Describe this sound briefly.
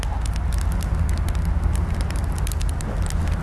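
Wood bonfire burning: a steady low rumble with scattered crackles and sharp pops.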